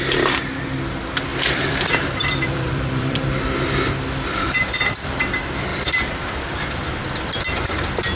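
Small metal clicks and clinks as new stamped-steel brake pad clips are handled and pressed into a rear brake caliper bracket. A steady low hum sounds under the first half.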